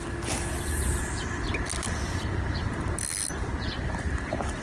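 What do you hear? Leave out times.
Outdoor waterside ambience: a steady low rumble with small bird chirps scattered throughout.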